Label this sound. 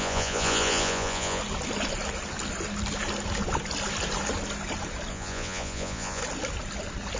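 lake waves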